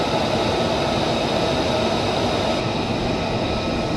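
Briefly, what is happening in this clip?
Jet engine running at idle.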